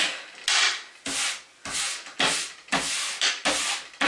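Hands rubbing and pressing ornament-kit dough against a tabletop, a series of about seven short scraping strokes.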